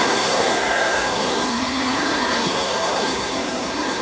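Upright vacuum cleaner running, a steady motor whine and airflow rush whose pitch rises and dips slightly.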